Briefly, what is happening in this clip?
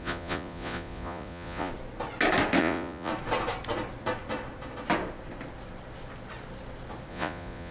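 Clattering and knocking of dishes, utensils and containers being handled in a dumpling shop kitchen, over a steady low hum. The clatter comes in scattered knocks.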